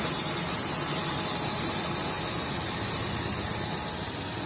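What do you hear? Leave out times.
Small fish feed extruder line running: a steady machine drone of electric motors and conveyors, with a constant high whine over it.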